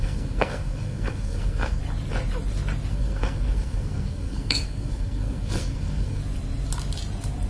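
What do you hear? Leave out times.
Close-miked chewing of food, with irregular small crackles and clicks, and a spoon clinking against a ceramic plate now and then.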